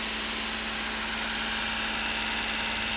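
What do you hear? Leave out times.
Daihatsu Hijet mini truck's 660 cc three-cylinder twin-cam engine idling steadily.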